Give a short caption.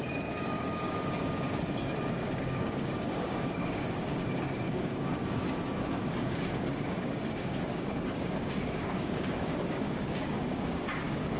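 Train of railway tank wagons hauled by a TEM2 shunting diesel locomotive rolling past: a steady rumble of wheels on rail with clacking over the rail joints.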